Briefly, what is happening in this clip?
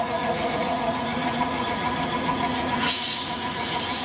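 Tormach PCNC 1100 milling machine running a 4-inch side milling cutter through aluminum under flood coolant: a steady machine whine with several held tones over a hiss.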